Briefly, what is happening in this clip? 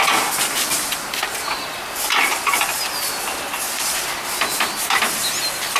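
Aluminium fold-out tailgate bench being unfolded and set up: a string of sharp metal clanks and clicks as its frame swings out and its leg is set in place.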